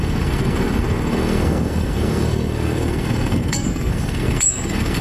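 Isuzu Elf dump truck's diesel engine running at a steady low rumble. In the second half, a metal hand tool strikes metal at the rear wheel: about four sharp, ringing clinks.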